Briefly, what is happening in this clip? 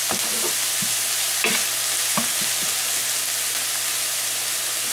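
Chopped onion, scallions, hot pepper and garlic sizzling steadily in oil in a nonstick frying pan, with a spatula tapping and scraping against the pan as they are stirred.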